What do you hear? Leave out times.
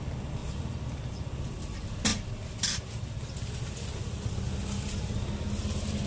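Outdoor street ambience: a steady low rumble of traffic.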